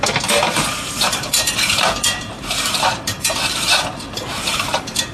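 Irregular metal clicks and scrapes as the chimney and top assembly of a Haller Saffire kerosene heater is twisted and screwed back onto its base.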